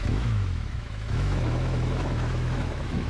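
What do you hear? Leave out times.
Big adventure-motorcycle engine revved up and down in repeated surges, with the clutch slipped, while the spinning rear tyre sprays sand: the bike is being pivoted around its front wheel in an elephant turn.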